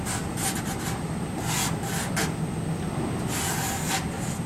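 Soft pastel stick rubbing and scratching across paper in a run of short strokes, with one longer stroke late on, as colour is laid down.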